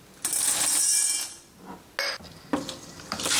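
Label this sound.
beans washing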